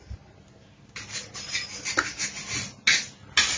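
Knife cutting the crust off a slice of bread: a series of faint scraping strokes beginning about half a second in, the last two short and separate near the end.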